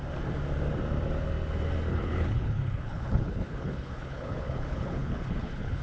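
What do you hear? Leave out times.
A vehicle engine running steadily while moving along, with wind noise on the microphone.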